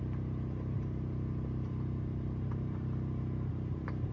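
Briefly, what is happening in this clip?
An engine running steadily at a constant speed, with a few light clicks and scrapes over it.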